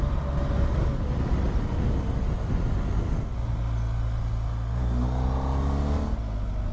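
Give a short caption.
BMW R1250GS boxer-twin motorcycle riding at speed, with wind rushing over the microphone.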